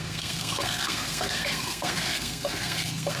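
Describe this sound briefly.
Duck sausages (lạp vịt) sizzling as they brown in a frying pan, with irregular clicks and scrapes of a utensil moving them around the pan.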